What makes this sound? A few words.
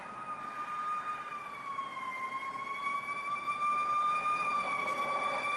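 siren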